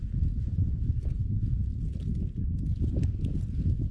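Wind buffeting the microphone on open ice: an irregular low rumble, with faint scattered small clicks over it.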